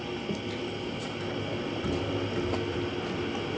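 Steady background hum and hiss, like a fan or air conditioner running, with a few faint small clicks.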